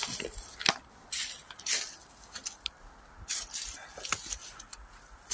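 Footsteps crunching and crackling through dry leaf litter and twigs on a woodland floor, in an uneven walking rhythm.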